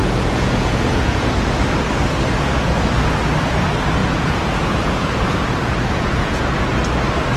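Steady rushing outdoor city ambience, an even wash of distant noise with no distinct events, and a few faint high ticks near the end.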